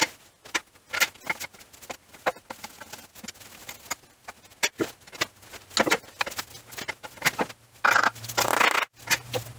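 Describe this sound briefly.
Metal hand tools and parts clinking and rattling against a Kearney & Trecker 2CH milling machine as it is worked on, in several short bursts of quick clicks with quieter gaps between.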